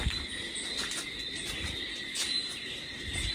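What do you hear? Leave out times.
Steady, high-pitched chorus of insects, heard as two continuous tones, with a scattering of sharp ticks and knocks over it.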